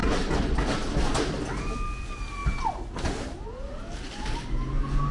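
Knocks and rattles, then an electric motor whining: the whine drops away about two and a half seconds in, and then climbs steadily in pitch as the motor speeds up again.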